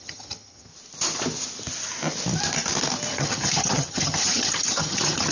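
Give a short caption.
Packing tape being cut and torn off a cardboard shipping box, with the cardboard flaps scraping and rustling as they are pried open, in irregular bursts with short pauses.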